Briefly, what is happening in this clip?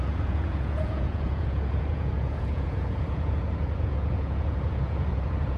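Large truck fire burning, heard as a steady low rumble.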